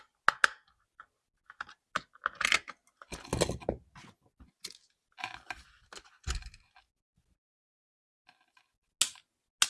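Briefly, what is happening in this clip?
Hands handling toy RC car packaging and parts: irregular plastic clicks and taps with a few short rustles, separated by silent pauses.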